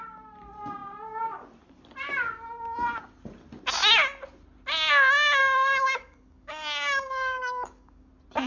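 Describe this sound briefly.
Cats meowing in distress while being given injections.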